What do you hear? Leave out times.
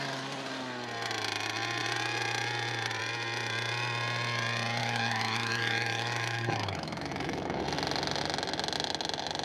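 Two-stroke gas RC boat engine (O'Neill Brothers Racing) pull-started and catching at once.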